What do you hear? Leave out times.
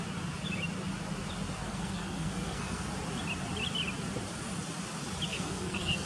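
Outdoor dawn ambience: a steady low rumble of distant traffic.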